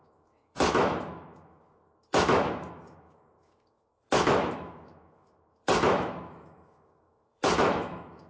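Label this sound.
gunshot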